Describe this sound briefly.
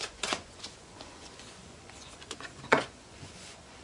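A deck of tarot cards being shuffled by hand, quietly.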